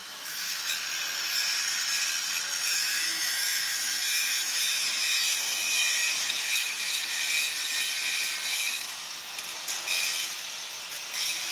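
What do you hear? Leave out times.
Angle grinder grinding on a steel pipe weld.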